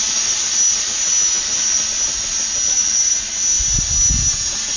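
A steady high-pitched buzz, with wind buffeting the microphone in low rumbling gusts from about four seconds in.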